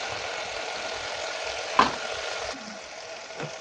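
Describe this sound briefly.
Chopped tomatoes sizzling in oil in an aluminium pot while a spoon stirs them.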